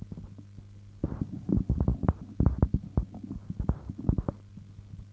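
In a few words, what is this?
handling noise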